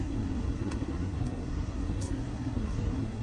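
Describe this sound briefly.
Steady hum inside a parked car's cabin with the car running.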